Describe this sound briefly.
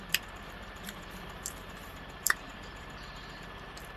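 Metal fork handling food at a meal.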